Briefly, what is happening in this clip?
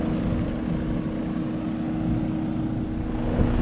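2011 Goodman 2.5-ton package heat pump running in cooling mode, with a loud, steady hum over the compressor and condenser fan. The owner suspects the contactor or the blower is causing the hum.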